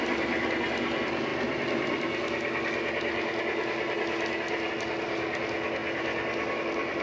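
A sound-fitted model Class 68 diesel locomotive's DCC decoder plays a recorded diesel engine running steadily, through its EM2 bass speaker and a small treble speaker. The model train's running noise on the track mixes in as it moves away.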